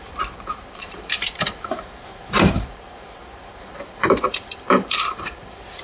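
Plastic dash trim panel and its clips clicking and snapping as the panel is worked loose with a flathead screwdriver: scattered light clicks, with the sharpest snap about two and a half seconds in.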